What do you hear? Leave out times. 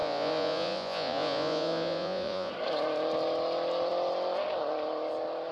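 Rally cars at full throttle on a tarmac special stage: one engine climbs in pitch with sudden drops at each upshift.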